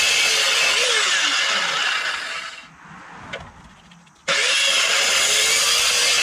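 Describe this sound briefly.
Drill Master electric cut-off saw running and cutting through 3/4-inch copper pipe, its pitch dipping now and then.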